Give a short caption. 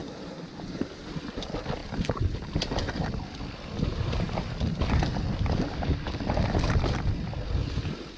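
Mountain bike descending a dirt trail: tyres rolling over the ground and the bike rattling and knocking over bumps, with wind noise on the microphone.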